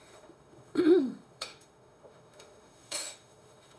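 Eating at a table with crisp corn taco shells: a short hummed voice sound about a second in, a light click, and a brief crisp crunch about three seconds in.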